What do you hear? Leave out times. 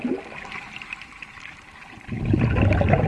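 Underwater bubble noise from a diver's breathing.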